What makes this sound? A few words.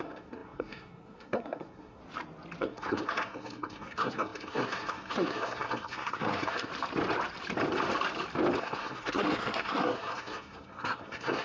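water splashing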